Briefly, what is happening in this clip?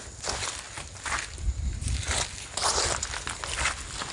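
Irregular, soft footsteps crunching and rustling on dry ground.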